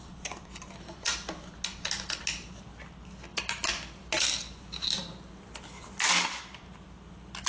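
Mossberg 500 12-gauge pump-action shotgun handled by hand: a shell put in through the ejection port and the action worked, giving a string of sharp metallic clicks and clacks. The loudest is a longer clack about six seconds in.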